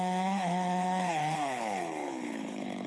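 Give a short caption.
Stihl MS660 98.5cc two-stroke chainsaw at full throttle cutting through a seasoned oak log. The engine pitch sags under load and climbs again as the chain frees up, several times over.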